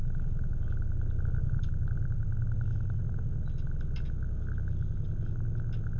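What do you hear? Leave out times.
Boat engine running steadily: a loud, even low rumble with a faint higher hum over it.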